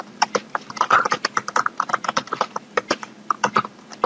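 Computer keyboard typing: a faint, irregular run of key clicks, several a second.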